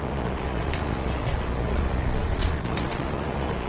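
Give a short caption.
A stockpot of fish maw boiling on a stove, stirred with a ladle: a steady low rumble with scattered sharp clicks and pops.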